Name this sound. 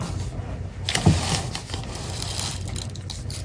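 plastic bag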